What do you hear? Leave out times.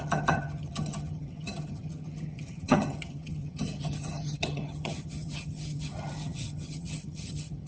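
A whisk scraping and rubbing flour and cocoa powder through a stainless steel mesh sieve into a glass bowl, with many small clicks.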